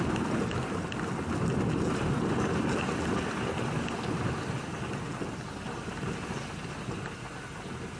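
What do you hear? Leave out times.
BMW roadster driving slowly along a rough town street.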